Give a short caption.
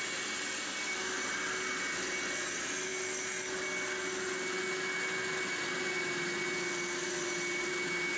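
BlackBoxVac Hurricane vacuum hold-down pump running steadily under load, its vacuum motors giving a loud rushing noise with a steady high whine and a lower hum.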